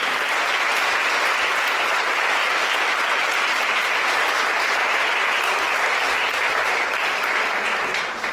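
A crowd applauding, steady clapping that fades out near the end.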